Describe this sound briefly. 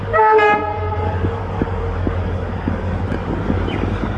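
Twin WDP4 diesel locomotives, with EMD 710 two-stroke engines, approaching and passing at the head of a passenger train.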